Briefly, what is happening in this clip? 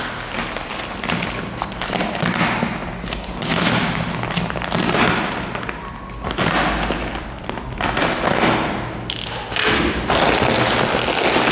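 Thick plastic courier mailer being slit with a knife and torn open, crackling and crinkling in irregular bursts.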